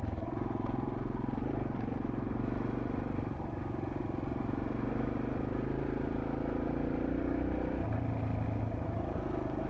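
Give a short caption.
Kawasaki KLX140G trail bike's small single-cylinder four-stroke engine running under way on a dirt trail.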